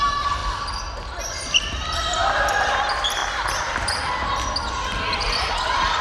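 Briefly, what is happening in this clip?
A basketball bouncing on a hardwood gym floor during play, with players and onlookers calling out and shouting, echoing in a large hall.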